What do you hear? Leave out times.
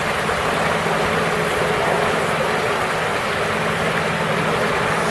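Steady rush of a fast-flowing river, with a faint steady low hum underneath.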